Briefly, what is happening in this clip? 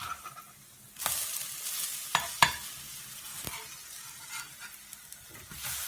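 Oladyi sizzling in shallow oil in a ceramic-coated frying pan while a metal slotted spatula turns them over one after another.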